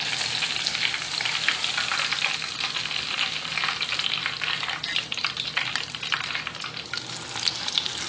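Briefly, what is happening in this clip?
Breaded beef cutlet deep-frying in hot oil.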